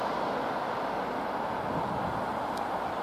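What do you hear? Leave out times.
Wide-body jet airliners on final approach.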